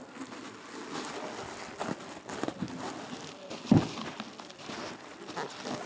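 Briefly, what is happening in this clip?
Plastic bubble wrap crinkling and rustling as hands handle it, a dense run of small crackles.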